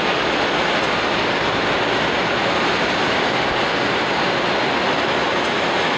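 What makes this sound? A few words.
jet engine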